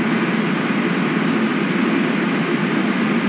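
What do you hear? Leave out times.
Steady rushing of river water, even and unbroken.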